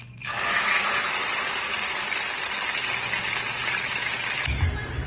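Meat frying in a pan of hot oil: a steady sizzle that cuts off sharply about three-quarters of the way in, leaving a low hum.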